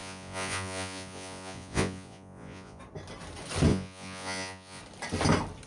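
Thin metal advertising signs being handled and shifted around in a box: a few sharp knocks and clatters, the loudest about three and a half and five seconds in.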